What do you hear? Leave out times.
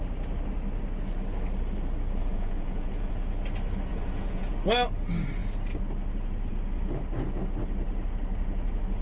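Semi truck's diesel engine idling steadily, heard from inside the cab.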